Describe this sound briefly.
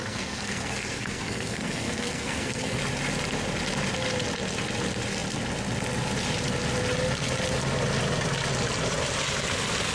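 Engine of a loaded dump truck labouring up a muddy dirt track, with other vehicles' engines behind it and the revs rising and falling.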